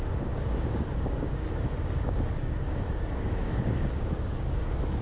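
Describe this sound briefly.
Steady, heavy wind buffeting on the microphone from riding a motor scooter at speed, with the scooter's engine running underneath.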